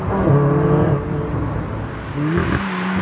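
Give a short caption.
Turbocharged four-cylinder engine of a modified big-turbo 2014 Volkswagen Golf R Mk7 accelerating hard.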